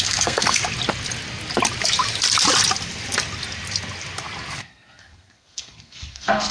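Water pouring and sloshing into a large metal cooking pot, with splashes now and then; it cuts off suddenly about four and a half seconds in, followed by a few faint knocks.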